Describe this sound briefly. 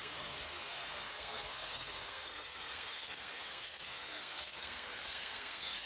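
Crickets chirping in a steady run of short, high pulses.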